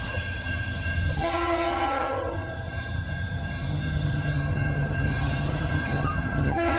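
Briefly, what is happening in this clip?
Freight train passing with a low rumble and rhythmic wheel clatter, broken by four blasts of multi-chime train air horns, the third one short: an exchange between a pickup truck's Horn Blasters air horns and the horn of a Norfolk Southern SD40-2 locomotive.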